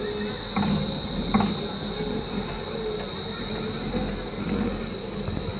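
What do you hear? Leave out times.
Insects buzzing in a steady high drone.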